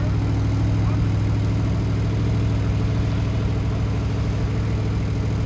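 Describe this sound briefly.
Formula Offroad buggy's engine idling steadily, waiting to start its run.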